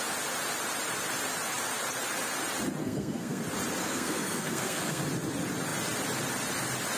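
Heavy rain pouring down, a steady hiss. About three seconds in, a louder, uneven low rumble of wind on the microphone joins it.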